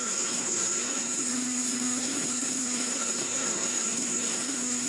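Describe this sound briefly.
Electric corn paste grinding mill running under load, grinding corn into wet paste as it is fed in. It makes a steady hum with a high whine over it.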